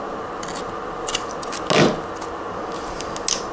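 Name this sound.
pocket knife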